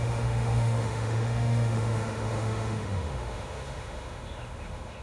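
Engine of an Amphicar amphibious car running steadily as it motors through river water, a low drone over the rush of its bow spray and wake. The drone fades away about two and a half seconds in, leaving the water and ambient noise.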